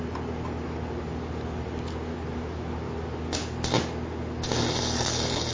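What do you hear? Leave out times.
Stick (SMAW) arc welding with 3/32-inch 7018 electrodes on steel.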